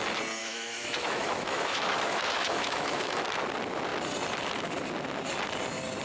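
Motocross bike engine running at speed, mostly buried under heavy wind buffeting on the microphone. Its pitched note stands out briefly about half a second in.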